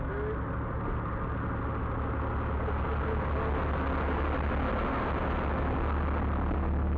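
Class 158 diesel multiple unit pulling away from the platform close by. Its underfloor diesel engines run under power with a steady low rumble, growing a little louder about two and a half seconds in as the train gathers speed past the platform.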